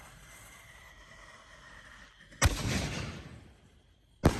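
Ghostacular aerial firework shells going off: two sharp booms about two seconds apart, the first a little over two seconds in, each followed by a rumbling echo that fades over about a second.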